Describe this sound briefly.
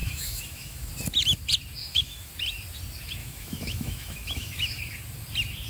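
Birds chirping: many short high chirps in quick succession throughout, over a steady low rumble.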